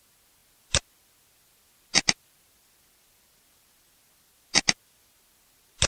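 Computer mouse button clicks: a single click, then a double click, another double click, and a last single click.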